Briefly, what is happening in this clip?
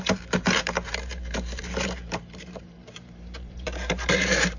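Frost inside a freezer being scratched and scraped by hand with long fingernails: rough, irregular scraping strokes in quick clusters with short pauses. Under them runs a steady low hum.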